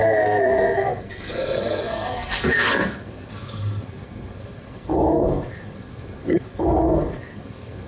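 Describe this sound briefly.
Audio slowed to half speed: deep, drawn-out, growl-like voice sounds, ending in three separate low moans with a couple of sharp clicks between them. The on-screen captions take them for a spirit voice saying "let my wife hear" and "I am the true lord".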